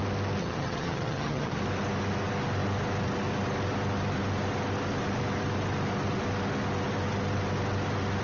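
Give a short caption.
A row of walk-behind rotary lawn mowers' small engines running together: a loud, steady drone.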